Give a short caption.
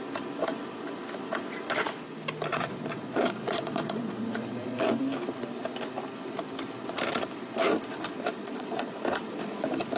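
Scattered metallic clicks, taps and clinks of a restored hydraulic trolley jack's steel parts being handled and adjusted by hand.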